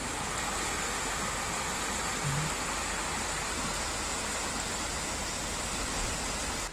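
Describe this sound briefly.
Small river's water rushing steadily over a shallow, stony riffle.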